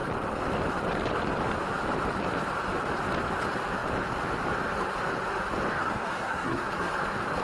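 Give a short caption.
Steady wind rushing over the microphone of a camera on a road bike at race speed, mixed with the rolling noise of the bike beneath.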